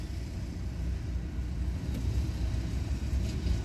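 Steady low rumble inside a stationary car's cabin, with nothing else standing out.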